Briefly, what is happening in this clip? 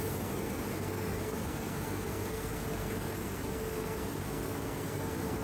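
Automatic car wash tunnel machinery running: spinning cloth brushes scrubbing along a car and water spraying, over a steady machine hum. The sound stays even throughout, with no sudden knocks.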